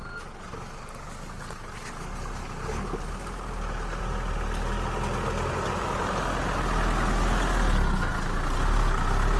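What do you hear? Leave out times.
Land Rover Series IIa's engine running as it comes down a rocky track, growing steadily louder as it draws close and passes by.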